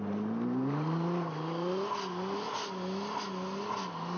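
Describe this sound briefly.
Nissan GT-R R35's tuned twin-turbo V6 revving hard as the car slides round in donuts in deep snow.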